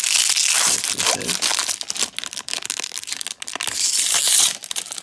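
A shiny plastic blind-bag wrapper being torn open and crumpled by hand, a dense crinkling crackle that gets loudest about four seconds in, then eases off.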